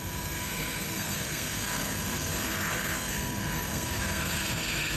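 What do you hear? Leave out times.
Pressurised spray nozzle hissing in two long bursts, switched on and off sharply, with a short break between them.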